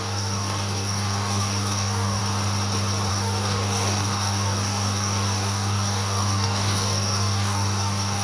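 Horizontal metal-cutting bandsaw running with its coolant pump on, the blade cutting into steel plate: a steady machine hum over an even noise.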